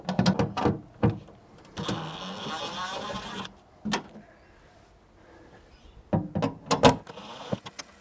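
A handheld power driver whirs for about two seconds, backing out the screws of the tailgate's cover plates. Around it come sharp clicks and knocks as the plates and tailgate panel are handled.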